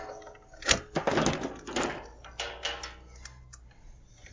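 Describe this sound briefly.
Handling noise of a coil of solar PV wire with MC4 connectors and a small solar panel being moved into place: a string of quick rustles, knocks and plastic clacks.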